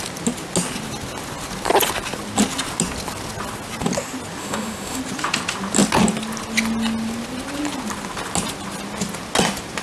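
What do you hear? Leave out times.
Scattered light clicks and knocks of hand tools and a plastic oil catch container under a car.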